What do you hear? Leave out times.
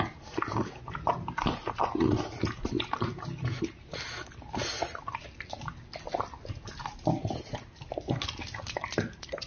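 A dog chewing and biting at a chunk of raw duck, in irregular clicks and crunches of teeth on meat.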